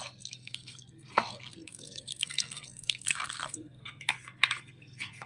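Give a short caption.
Wooden spatula stirring and scraping through a thick, wet mix of garlic cloves and spice paste in a metal kadai, giving irregular squelching scrapes. A thin stream of oil is poured into the pan part way through.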